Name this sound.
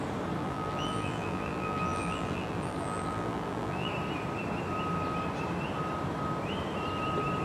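outdoor ambience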